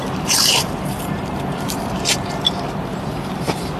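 A faint bite into a piece of food held in the fingers, about half a second in, then quiet closed-mouth chewing with a small click later on. Otherwise near silence.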